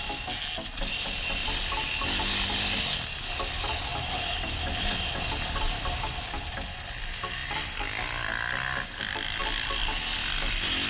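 KTM 350 EXC-F dirt bike's four-stroke single-cylinder engine running under changing throttle, its revs rising and falling, heard from a camera on the rider with wind noise over it.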